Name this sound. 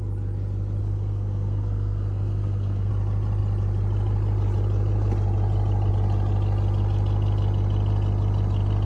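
truck engine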